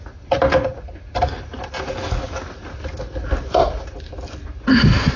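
White plastic waste pipe being handled against the sink's plastic waste fittings: light clicks and knocks of plastic on plastic, a sharp click about three and a half seconds in, and a louder rubbing knock near the end.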